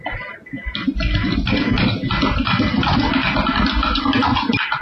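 A spoon stirring fructose into water in a drinking glass, clicking and scraping rapidly against the glass. The stirring starts about a second in and stops just before the end.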